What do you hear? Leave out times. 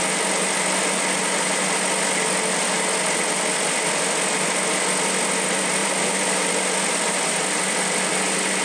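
BMW M62TU 4.4-litre V8 idling steadily.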